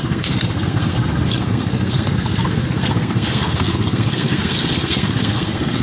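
A steady low engine rumble with a fast, even pulse, like a small motor running.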